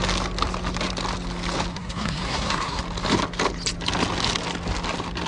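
Paper and plastic sacks rustling and crinkling, with scattered small knocks, as they are pushed and packed into a car's trunk.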